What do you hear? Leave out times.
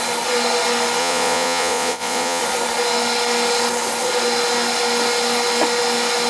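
Edge belt sander running steadily with a constant motor hum, while a wooden barn-beam corbel is pressed against the moving abrasive belt and sanded.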